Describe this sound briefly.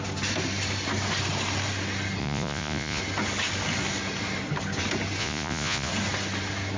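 Rotary doypack spout-pouch filling and capping machine for liquids running: a steady hum with swelling hisses and frequent short, sharp clicks from its moving grippers and heads.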